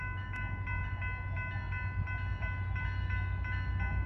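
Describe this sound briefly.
Grade-crossing bell ringing steadily with rapid strikes as a SunRail commuter train approaches.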